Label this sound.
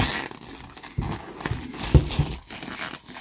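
shrink-wrap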